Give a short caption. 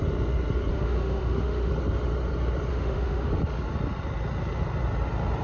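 Steady low rumble of road traffic.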